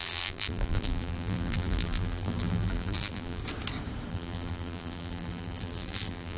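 A short hiss of paint spray that cuts off sharply about half a second in, followed by scattered small clicks and taps.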